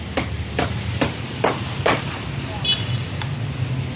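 Hammer blows at a steady pace of about two to three a second, stopping about two seconds in, followed by two lighter strikes, one with a short metallic ring. A steady low hum runs underneath.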